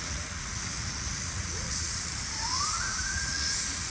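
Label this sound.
jungle ambience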